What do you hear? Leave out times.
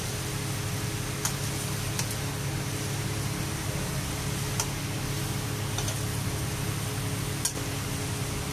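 Long metal spatula stirring chicken pieces and masala in a steel kadhai, with sharp clicks of the spatula against the pan now and then, over a steady machine hum.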